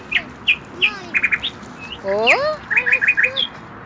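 Small birds chirping in the trees, with quick runs of short, high repeated notes and one louder rising call about halfway through.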